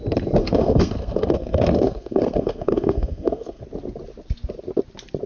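Loud, muffled rumbling and irregular low thumps: wind buffeting and handling noise on a handheld camera's microphone as it moves through a jostling crowd.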